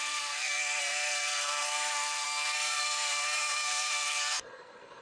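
Sabo petrol lawn mower engine running steadily, a buzzing drone with a slight waver in pitch. It cuts off abruptly about four seconds in, leaving only a faint background.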